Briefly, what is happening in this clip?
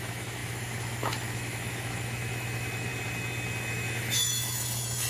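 Table saw running, its blade spinning with a steady motor hum, while a crosscut sled feeds a glued-up walnut, cherry and maple board through the blade for end-grain strips.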